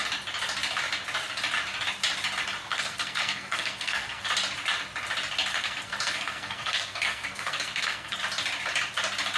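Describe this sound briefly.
Homemade magnet-driven 'ornithopter engine' mechanism running fast, with its bicycle ratchet and metal parts making a continuous rattling clatter of rapid clicks. A faint steady hum runs underneath.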